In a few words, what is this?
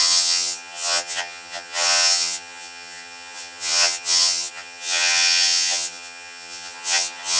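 cordless drill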